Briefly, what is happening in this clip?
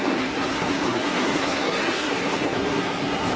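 Double-stack intermodal well cars of a Union Pacific freight train rolling past close by, steel wheels running on the rails in a steady, unbroken noise.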